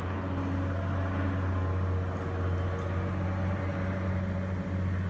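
Sikorsky S-58 lift helicopter hovering and pulling away: its rotor and engine make a steady low drone.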